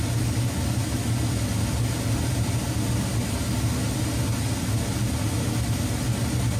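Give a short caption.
2014 Dodge Durango engine idling steadily, a low even rumble.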